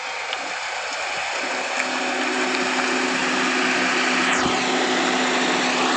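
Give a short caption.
Toyota Noah minivan driving slowly over brick paving toward the listener and pulling up, the tyre and engine noise growing louder as it nears.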